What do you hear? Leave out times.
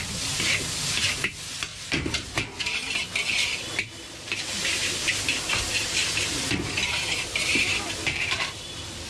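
Vegetable chow mein noodles sizzling in a large iron wok over a gas burner while being tossed and stirred with metal tongs and a spatula, with repeated scraping and clinking of metal against the wok.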